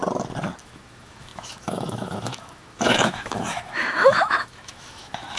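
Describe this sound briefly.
Shih Tzu–pug mix puppy growling in repeated short bouts while holding its chew toy, guarding it from a hand trying to take it. Playful puppy growls rather than a serious threat.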